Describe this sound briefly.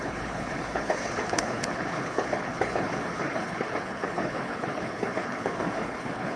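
N700-series Shinkansen train pulling out of the station at low speed, heard through window glass: a steady rumble with rapid, irregular clicking as its wheels pass over rail joints and points.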